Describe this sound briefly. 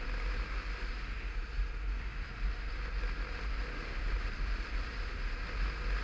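Motorcycle riding at a steady cruising speed: heavy wind rumble on the camera's microphone over the engine's steady drone.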